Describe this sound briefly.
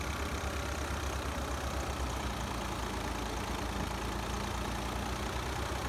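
New Holland 480 tractor's diesel engine running steadily under load, driving a wheat thresher through its PTO shaft, with the thresher's drum adding a steady mechanical din and a faint wavering whine.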